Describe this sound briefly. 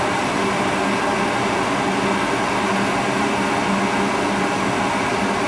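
Goodman 80% gas furnace running with its burners lit: a steady, unbroken rush of burning gas and fan noise with a faint hum in it. The burners stay lit, with no shutdown.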